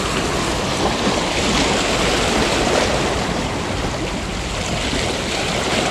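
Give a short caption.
Small sea waves washing steadily over shoreline rocks.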